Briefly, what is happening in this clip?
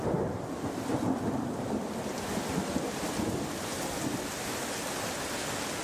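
Heavy rain falling steadily.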